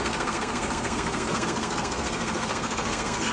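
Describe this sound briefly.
Diesel tractor engine running with a fast, even chatter.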